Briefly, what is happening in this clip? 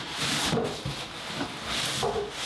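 Packaging being handled: a dense foam tray of parts scraping and rustling against a cardboard box as it is pulled out, with scattered light knocks.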